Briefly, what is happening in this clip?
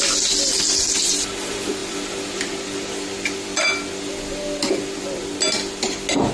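Metal forks knocking and scraping against a ceramic bowl as a beef steak is turned in a thin flour batter.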